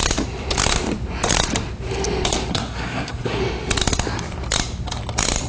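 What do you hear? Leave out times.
Ratchet wrench clicking in several short runs as the lug nuts are run on to hold a power wheelchair's drive wheel onto its motor.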